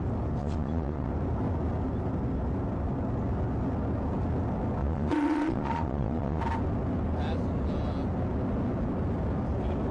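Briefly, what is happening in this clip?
Steady rush of road and wind noise with engine sound inside a police cruiser driving at over 100 mph.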